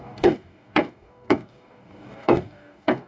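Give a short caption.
A mallet driving a chisel into a freshly milled timber beam, cutting out a notch.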